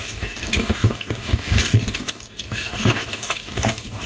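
Hands kneading and rubbing a whole raw rock octopus in flour inside a plastic colander, giving irregular wet squelches and slaps, a little louder about three seconds in; the flour scrub cleans the slime from the suckers and body.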